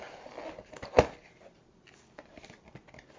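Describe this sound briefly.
Cardboard packaging of a diamond painting kit box being handled and opened.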